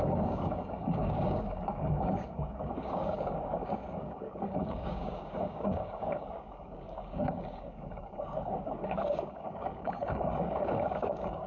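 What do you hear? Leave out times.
Water rushing and splashing along the hull of a Stealth 475 fishing ski as it is paddled downwind through waves, with irregular splashes from the paddle strokes and the chop.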